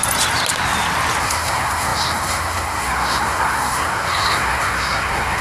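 Outdoor backyard ambience: a steady background hiss with faint bird chirps, and a couple of sharp clicks about half a second in.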